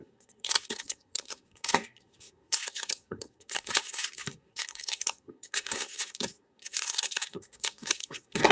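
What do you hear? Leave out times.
Foil trading-card pack wrappers (Panini Rookie Anthology hockey packs) being crinkled and torn open by hand.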